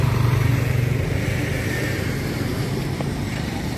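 Motor scooter engine running close by as it pulls away, loudest over the first second and a half and then easing off.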